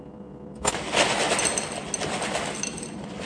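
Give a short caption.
A stiff plastic granola bag crinkling and rustling in two long stretches as it is cut open with kitchen scissors and granola is shaken out of it into a glass cup.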